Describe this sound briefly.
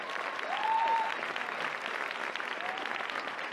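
Theatre audience applauding steadily, dense clapping with a few rising-and-falling shouted cheers over it.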